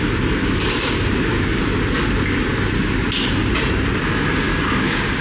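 A steady low background hum with several brief, soft swishing sounds scattered through it.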